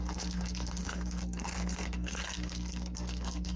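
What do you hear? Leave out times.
Foil wrapper of a Pokémon trading-card booster pack crinkling in irregular bursts as fingers pull and tear it open.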